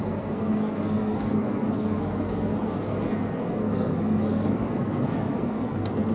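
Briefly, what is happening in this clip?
City street traffic noise with a steady low engine hum and no pauses.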